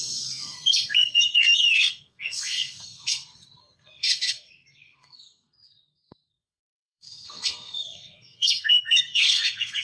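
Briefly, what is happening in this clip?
Oriental magpie-robin singing: rapid, varied whistled phrases and chatter.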